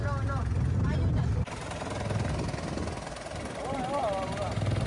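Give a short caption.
People's voices over a steady engine rumble.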